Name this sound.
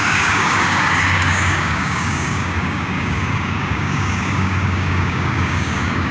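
ambient noise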